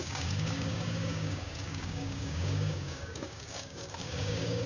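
Stacked plastic bowls rustling and clicking as they are lifted out of a cardboard box, over a low steady hum that drops out for about a second and returns near the end.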